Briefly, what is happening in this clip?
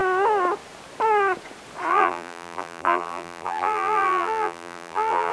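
Newborn Gordon Setter puppy crying.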